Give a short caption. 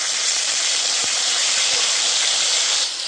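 Chicken breasts frying in oil in a cast-iron skillet.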